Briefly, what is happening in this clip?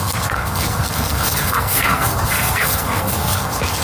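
A husky and a wolfdog at play, with scattered brief dog vocal sounds over a quiet background.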